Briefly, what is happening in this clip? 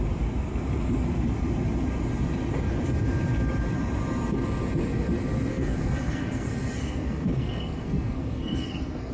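London Underground 1973 Tube Stock train rumbling into the platform and slowing, its wheels knocking over rail joints a few times.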